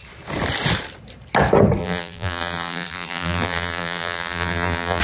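Plastic bubble wrap being handled and unwrapped by hand, crinkling and rustling. It starts faint and patchy, then becomes a steady, dense crinkle from about halfway.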